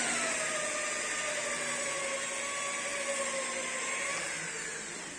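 Rotary car polisher with a foam pad running on a car's painted hood, working polishing compound into the paint. Its whine falls in pitch over the first couple of seconds, holds steady, then fades and stops near the end.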